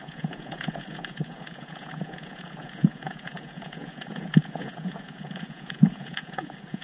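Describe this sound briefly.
Underwater reef ambience picked up through an action camera's waterproof housing.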